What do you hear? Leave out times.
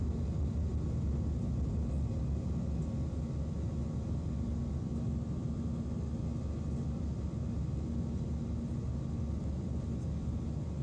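Airbus A320 jet airliner taking off, heard inside the cabin over the wing: a loud, steady engine and air noise.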